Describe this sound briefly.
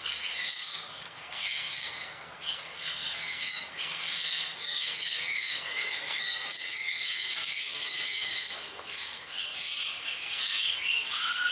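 A dense chorus of bird calls: many short, high chirps and squawks overlapping without a break.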